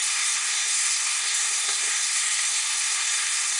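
A microwave oven running steadily while it heats a cup of water: an even hum with a high whine and faint steady tones.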